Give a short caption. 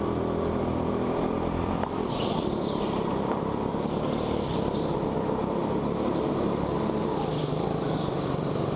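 Petrol go-kart engine running hard, close to the microphone, its pitch rising on the straights and dropping into the corners. Short high squeals a few times, from the tyres sliding on the concrete floor.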